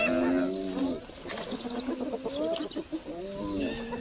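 Animal calls from a hyena kill of a buffalo calf: a string of drawn-out, wavering calls that rise and fall in pitch, loudest at the start.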